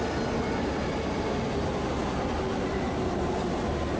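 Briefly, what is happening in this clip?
Electric train running past, a steady train noise with several whining tones that slowly fall in pitch.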